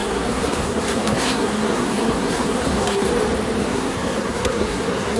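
Honeybees buzzing in numbers around a hive entrance: a steady low hum with a higher overtone.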